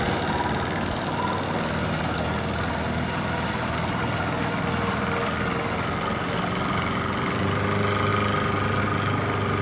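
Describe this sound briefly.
Electric RC speedboat's motor running steadily across the water, a drone with a few constant tones.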